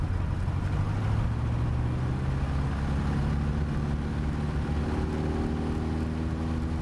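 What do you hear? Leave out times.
Jodel DR1050's flat-four engine opened up to full take-off power, heard from inside the cockpit.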